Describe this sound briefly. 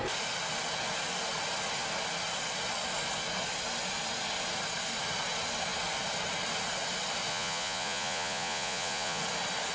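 Shorts 360's Pratt & Whitney PT6A-65R turboprop engines running steadily just after start, stabilised at ground idle: a constant turbine whine with many high tones over a rushing noise.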